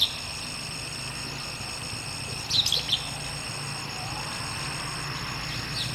Taomi Ln., Puli Township - Bird calls
Bird calls, Frogs chirping
Zoom H2n MS+XY